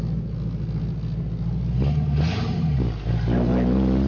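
Exhaust of a Ford 5.0 V8 run through an off-road H-pipe with no catalytic converters and no mufflers. It drones steadily at low cruising speed, revs up and falls back about two seconds in, and climbs again near the end. Very loud.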